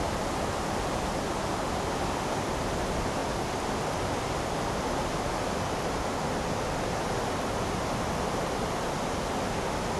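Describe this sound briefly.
Steady, even rushing of running water.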